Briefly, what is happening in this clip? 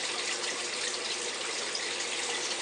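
Aquarium filter running in a terrapin tank: a steady rush of moving water with a low, even hum under it.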